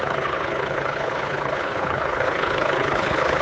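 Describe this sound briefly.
Medical helicopter flying in to land.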